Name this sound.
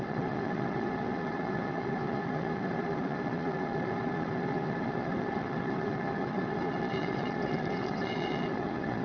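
lathe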